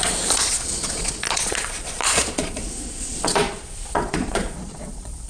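Scattered small clicks and scrapes of a screwdriver and fingers working at the plastic battery cover of a toy RC transmitter.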